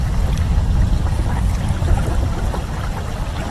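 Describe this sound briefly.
Distant thunder rolling.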